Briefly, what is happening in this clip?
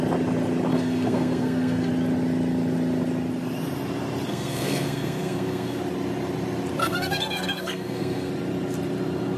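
An engine running steadily at a constant speed.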